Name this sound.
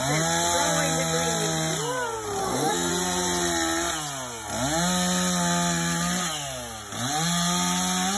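chainsaw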